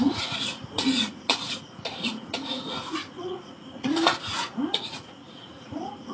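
A metal spatula scraping and clinking against a metal wok (kadai) in a series of short strokes as curry is scraped out into a steel bowl. A faint steady insect trill, like crickets, runs behind.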